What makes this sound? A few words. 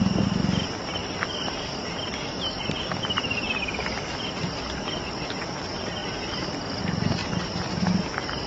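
leopard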